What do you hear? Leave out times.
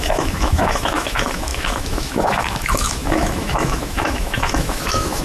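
Mouth sounds of eating cheese-topped spicy cream fried rice: chewing and biting with many small clicks throughout.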